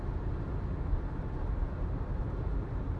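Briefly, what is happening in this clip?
A car driving: a steady, deep hum of engine and road noise.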